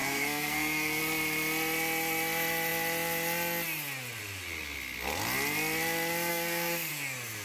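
Maruyama brush cutter's small two-stroke engine revved up to full throttle and held there for about four seconds. It drops back to a low idle and is then revved up again for about a second and a half before falling back.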